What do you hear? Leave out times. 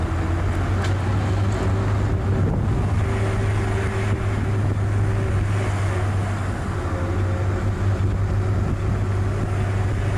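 Steady low drone of a car driving slowly, engine and road noise heard from inside the car.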